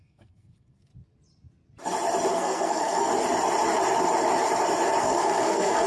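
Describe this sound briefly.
Machine tools cutting steel: a lathe driving a drill bit into a steel bar, and an end mill cutting into a steel piece, each running steadily with a mechanical whine.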